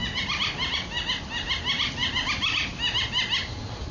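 Young flicker calling from inside a wood pile: a rapid run of short, repeated pitched notes, about seven a second, that stops near the end.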